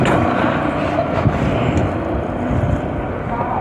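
TVS Flame single-cylinder motorcycle engine idling steadily at a low level, with one sharp click about a quarter of a second in.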